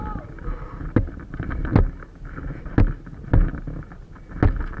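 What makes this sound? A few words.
knocks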